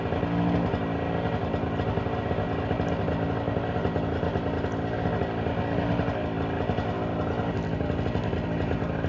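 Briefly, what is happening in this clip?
Paramotor engine idling steadily, its pitch and level holding even.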